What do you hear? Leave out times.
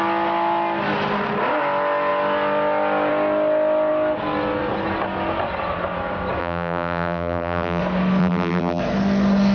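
Historic racing cars on track at speed, several engines at once.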